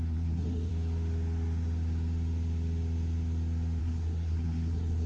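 Cessna 172S's four-cylinder Lycoming engine and propeller running steadily in flight: a loud, even drone with no change in pitch.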